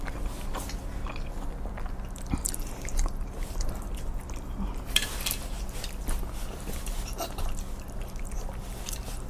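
Close-up chewing and wet mouth sounds of people eating spaghetti in sauce, with noodles slurped off a fork and scattered small clicks and smacks; a louder stretch comes about five seconds in.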